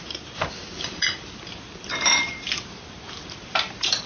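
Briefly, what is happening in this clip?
Chopsticks clicking and clinking against ceramic plates and a bowl in irregular sharp taps, a few ringing briefly.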